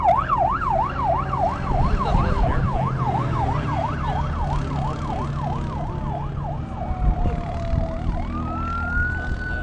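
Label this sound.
siren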